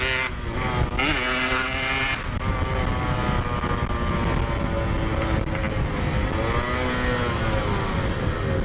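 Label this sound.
motorcycle engine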